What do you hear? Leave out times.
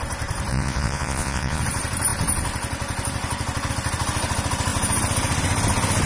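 Single-cylinder diesel engine of a Rusich T-12 mini tractor running while the tractor pushes snow with its front blade.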